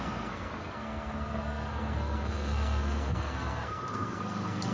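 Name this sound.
engine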